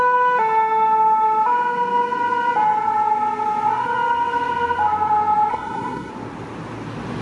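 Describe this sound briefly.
French fire service two-tone siren on a departing fire van, alternating between two notes.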